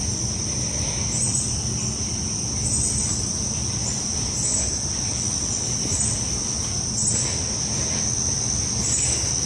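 Insects calling in the garden: a steady high trill throughout, with a second, higher call repeating about every one and a half seconds over it.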